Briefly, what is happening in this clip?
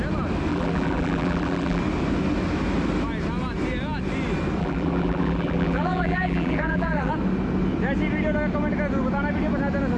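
Wirtgen WR 2400 road recycler's twin-turbo 430 hp diesel engine running as the machine drives off.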